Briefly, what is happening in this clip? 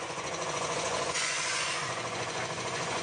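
Rebar threading line machinery running.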